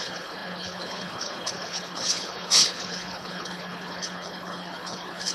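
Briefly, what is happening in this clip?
A small dog nosing through frost-stiff grass and dry fallen leaves as it hunts for mice. There are a few short, sharp rustles.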